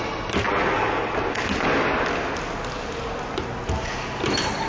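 A handful of sharp knocks and thuds, about five spaced irregularly, from a small child's feet and body on a hard floor as she runs and jumps, over steady room noise.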